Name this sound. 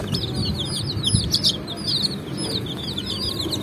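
chicks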